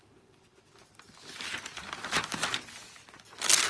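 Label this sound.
plastic sheet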